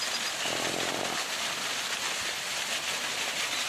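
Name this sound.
stream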